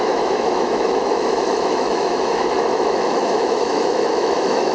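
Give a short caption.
R68 subway train leaving the station.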